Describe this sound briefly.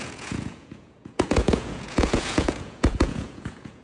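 Aerial fireworks bursting in rapid, continuous volleys.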